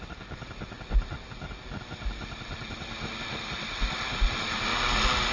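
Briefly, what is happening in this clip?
Carbon Core Y6 hexacopter, its six motors set in coaxial pairs on three arms, buzzing in flight.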